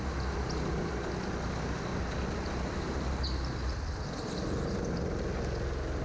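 Indoor go-kart's engine running at racing speed, heard from onboard the kart, a steady drone with no letting up.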